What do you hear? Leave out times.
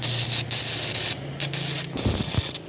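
Electric arc welding on steel trusses: a crackling hiss that starts and stops in bursts, over a low steady hum.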